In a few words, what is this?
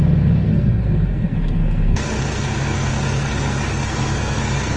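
tractor engine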